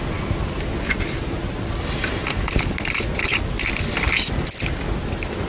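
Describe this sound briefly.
Small plastic and metal clicks and rattles as a cigarette-lighter FM transmitter is handled and its parts turned between the fingers.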